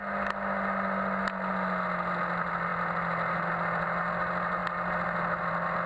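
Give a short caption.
2001 Yamaha YZF-R1's inline-four engine at high revs, heard onboard under wind noise. Its pitch climbs and falls with throttle and gear changes.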